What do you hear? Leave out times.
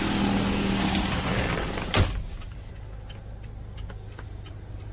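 Toyota Innova engine idling with a steady low hum, heard from inside the cabin.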